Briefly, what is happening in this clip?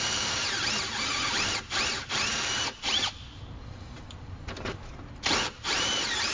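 Cordless drill with a step drill bit boring through a plastic grille, run in bursts.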